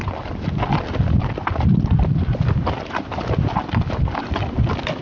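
Horses' hooves clip-clopping at a walk on a dry dirt and gravel trail, several horses in a line, their hoof strikes falling irregularly.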